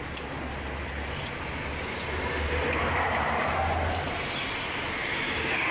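Light clicks and rustling as a metal engine-oil dipstick is drawn from its tube and handled, over a low steady hum that fades about four seconds in.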